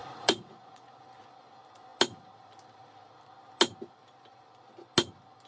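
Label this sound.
hammer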